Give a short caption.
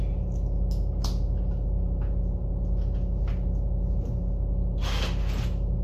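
Plastic Lego pieces clicking and rattling as they are picked out and handled, in irregular short clicks over a steady low hum.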